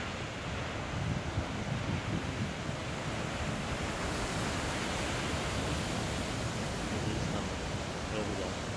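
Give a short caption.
Heavy storm surf breaking and churning over rocks: a continuous wash of waves and whitewater, with wind buffeting the microphone.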